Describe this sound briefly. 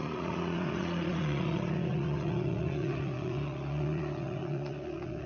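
A motor vehicle's engine running steadily off-camera with a low hum.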